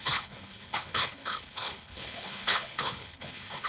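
A spatula stirring and scraping pork as it browns in a frying pan, with quick sharp scrapes about every half second and the pork sizzling quietly in between.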